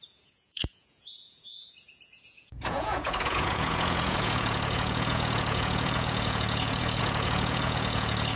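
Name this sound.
toy tractor motor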